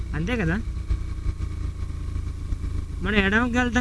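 A motorcycle is being ridden at a steady pace, its engine a low, even rumble under wind noise on the microphone. A man's voice speaks briefly just after the start and again from about three seconds in.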